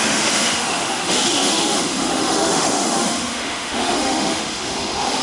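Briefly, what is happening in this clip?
A steam locomotive pulling a train away and passing close below, its exhaust and steam making a loud, continuous noise.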